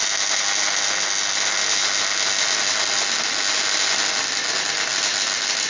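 MIG welding arc crackling and hissing steadily as a bead is run on a steel frame, cutting off near the end.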